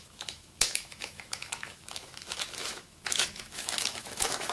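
Plastic packaging crinkling as parts are handled in a kit box, in irregular bursts: a sharp crackle about a second in, then a louder, denser stretch of crinkling in the second half.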